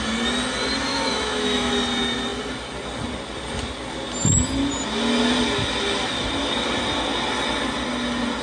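A loaded log truck's engine running as it moves, with one loud thump about halfway through.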